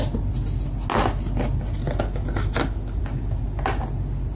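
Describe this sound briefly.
Light plastic clicks and knocks as a hollow plastic toy basket and its ridged lid are handled and fitted together.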